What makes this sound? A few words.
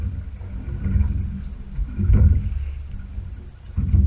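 boat hull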